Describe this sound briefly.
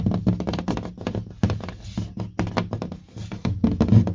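Fingers and palm scratching and rubbing on sheetrock (painted gypsum drywall).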